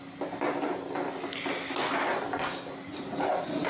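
A small screwdriver and an ultrasonic sensor in its plastic mount being handled and put down on a tabletop: a few light clicks and knocks with some rubbing, the sharpest knock about two seconds in.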